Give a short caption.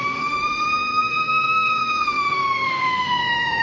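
Emergency vehicle siren wailing.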